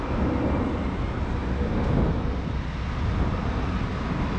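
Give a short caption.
Big-rig diesel truck engines running and moving slowly across a lot, in several short clips joined by sudden cuts.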